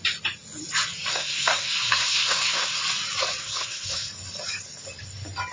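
A kachori deep-frying in hot oil in a wok: a steady sizzle with scattered small pops, starting about a second in.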